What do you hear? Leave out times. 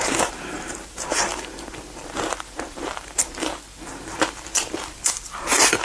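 Close-miked biting and chewing of a crisp pan-fried flatbread: repeated sharp crunches and crackles, with a handful of louder bites spread through.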